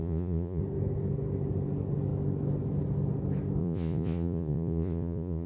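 Steady low hum with a few held tones, unchanging throughout: the background room tone of a hotel room.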